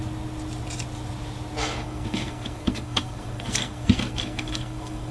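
Thin steel cutting dies and die-cut paper shapes being handled and set down on a cutting mat, giving scattered light clicks and taps, with a brief papery rustle about one and a half seconds in.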